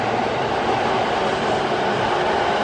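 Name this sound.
train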